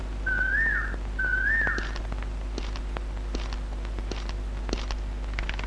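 Two short whistled calls about a second apart near the start, each sliding up and curling back down, over a low steady hum with faint scattered ticks.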